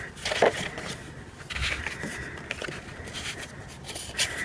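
Small cardstock cards being flipped and slid against one another by hand: a run of faint, quick papery rustles and clicks.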